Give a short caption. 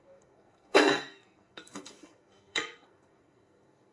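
Perforated metal ladle clanking and scraping against a stainless steel pot while a curry is stirred: a string of sharp metallic clinks with a short ringing tone.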